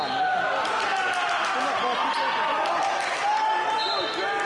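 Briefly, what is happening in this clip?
Many people talking at once in a large gym, echoing, with scattered sharp thuds and knocks. Three short high-pitched chirps stand out.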